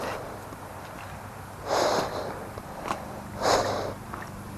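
A person breathing hard close to the microphone, three heavy breaths about two seconds apart, over a steady low hum. A sharp click comes near the end.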